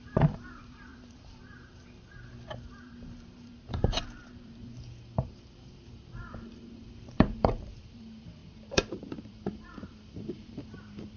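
Silicone spatula working sticky yeast dough in a plastic container: soft, wet squelches of the dough, with several sharp knocks of the spatula against the container.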